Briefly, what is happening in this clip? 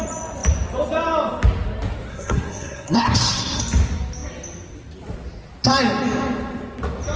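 Basketball bouncing on a hardwood gym floor as players dribble, the knocks echoing in the large hall.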